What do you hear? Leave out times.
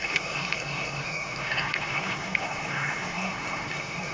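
Crows cawing repeatedly.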